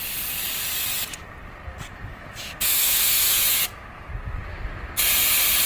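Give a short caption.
High-pressure water spray hissing from the spray gun of an HTP triplex piston sprayer pump.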